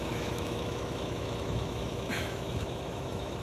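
Steady low hum of a Volvo 11-litre diesel coach engine idling, with faint steady tones over it. A brief scuff about two and a half seconds in.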